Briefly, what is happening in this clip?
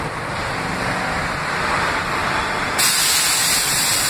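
R62A subway train of the 6 line at the platform.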